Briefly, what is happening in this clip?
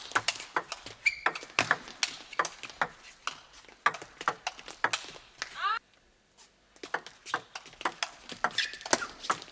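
Table tennis rallies: the celluloid ball clicking sharply off paddles and table in quick irregular exchanges, with a few short high squeaks of shoes on the court floor. Two brief pauses fall between points.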